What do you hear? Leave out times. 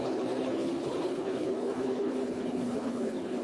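Racing car's Cosworth DFV V8 engine running, its revs dipping and wavering up and down.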